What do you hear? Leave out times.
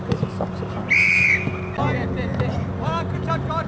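Two blasts of a referee-style whistle, an Australian rules football umpire's whistle.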